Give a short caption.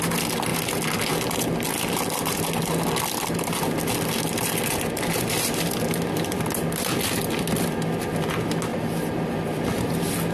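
Thin clear plastic packaging crinkling and rustling in irregular bursts as it is handled and pulled open.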